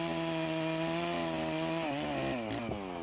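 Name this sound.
chainsaw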